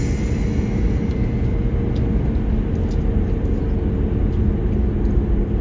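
Steady low rumble of a moving car heard inside the cabin, with tyre and road noise and a faint steady engine hum.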